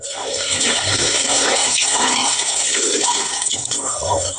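Breadcrumb-coated potato patties deep-frying in hot oil in a kadhai: a crackling sizzle that starts just after the beginning, as the first patty goes into the oil, and keeps up.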